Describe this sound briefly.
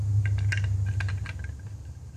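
Light clicks and small taps from hands handling small plastic RC gearbox parts and a plastic parts bag, irregular and closely spaced.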